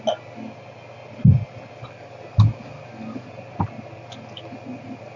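A few scattered clicks and knocks of handling at a desk: two louder, dull low knocks in the first half and lighter sharp clicks later, over a faint steady hum.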